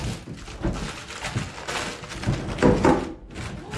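Baking paper rustling and crinkling as it is fitted over the base of a metal springform cake pan, with several knocks and clunks of the pan's base and ring against the board.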